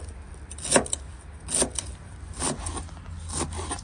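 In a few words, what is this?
scraping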